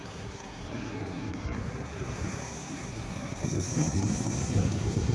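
Street noise of motor vehicles running, a low rumble that grows louder about four seconds in.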